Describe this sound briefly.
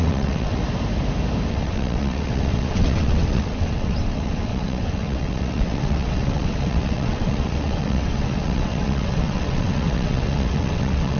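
Loaded semi-truck's diesel engine running and tyre and road noise, heard inside the cab while driving.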